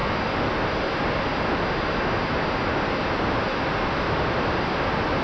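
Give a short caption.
Steady rushing airflow noise on the microphone of an Eachine Micro Skysurfer RC plane's onboard camera in flight, with a faint steady hum from the electric motor and propeller underneath.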